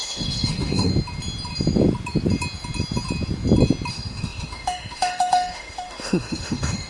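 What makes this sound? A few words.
cowbell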